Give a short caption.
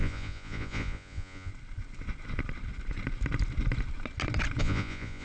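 Mountain bike riding down rough dirt singletrack: tyres rolling over dirt and rocks, with continual rattles and knocks from the bike.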